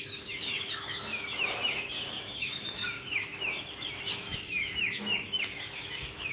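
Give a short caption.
A flock of young chickens, Australorps among them, peeping constantly with many short high chirps, with a few lower clucks now and then.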